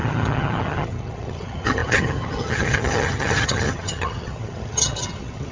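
A steady noise with a low hum cuts off suddenly a little under a second in. Then a cast-iron Dutch oven is set down on the fire pit's coals: scattered metal clinks and scrapes of the pot and its wire bail handle, with one sharp clank near the end.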